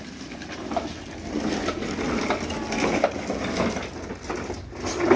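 Hard plastic wheels of a child's foot-pushed ride-on toy car rolling over concrete paving stones: a continuous gritty rattle with many small clicks.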